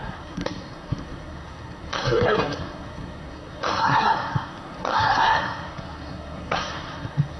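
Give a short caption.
Badminton rally.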